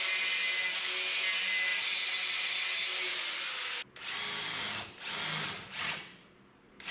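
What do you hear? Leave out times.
Angle grinder spinning up and grinding the cut end of a metal hose barb held in a vise.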